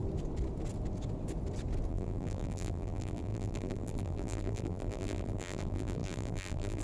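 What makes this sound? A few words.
snow pellets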